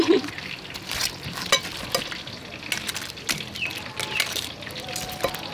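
Metal tongs clicking against a plate and a steel tray as crispy fried chicken drumsticks are set down, a sharp click every second or so, over a faint sizzle from the freshly fried coating.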